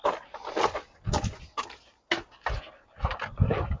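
Footsteps crunching on a crushed-gravel path, a string of irregular short crunches.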